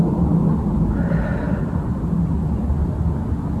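A woman's soft breath out about a second in, over faint room tone with a low hum.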